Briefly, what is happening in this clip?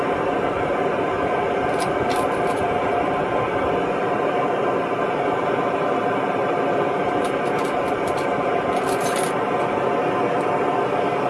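Devil Forge FB1SB propane melting furnace's burner running steadily, a dense rushing noise at an even level, with a few light metallic clicks and scrapes from tongs worked at the furnace mouth.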